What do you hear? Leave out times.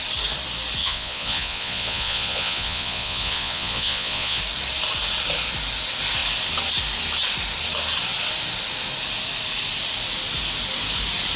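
Diced pork and garlic frying in hot oil in a pan: a steady sizzle, stirred with frequent short clicks and scrapes of the utensil against the pan.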